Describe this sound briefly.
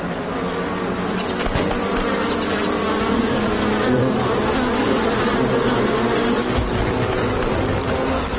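Loud, dense buzzing of a huge swarm of bees, many wingbeat tones merging into one steady drone.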